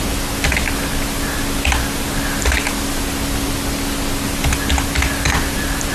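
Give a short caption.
Computer keyboard being typed on: irregular, scattered key clicks over a faint steady hum.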